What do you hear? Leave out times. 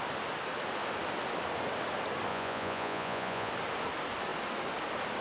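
Snowmelt stream babbling, a steady rush of running water.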